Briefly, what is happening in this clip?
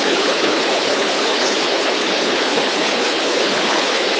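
Steady rush of flowing creek water, even throughout.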